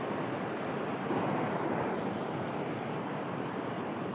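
Swollen, muddy river in flood rushing over rocks: a steady rush of fast floodwater.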